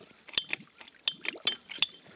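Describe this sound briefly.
Ratcheting PVC pipe cutter clicking as its handles are squeezed through a PVC pipe.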